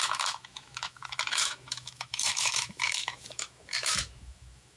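Cardboard toy box being handled: a string of short, irregular scraping and rustling sounds.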